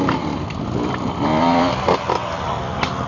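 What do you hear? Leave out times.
Dirt bike engine running at low speed as the bike rolls off over dirt, with a steady low rumble and a few clicks.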